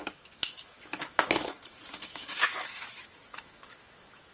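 Wooden clothes pegs clattering and clicking as they are picked out of a plastic basket and one is clipped onto a small wooden board, with a few sharp clicks, the loudest about one and a half seconds in, then quieter handling rustles.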